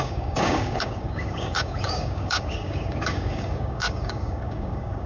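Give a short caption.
Electric RC car driving over a dirt track some way off: a faint motor whine and a string of sharp clicks and knocks as it runs and bounces over the rough ground.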